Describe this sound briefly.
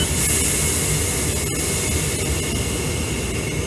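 South Western Railway suburban electric multiple unit at the platform with a steady low hum from its equipment.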